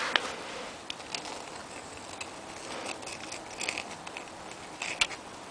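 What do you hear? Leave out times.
Fine pen drawing on paper: short, scratchy strokes, with a few sharp ticks and taps in between.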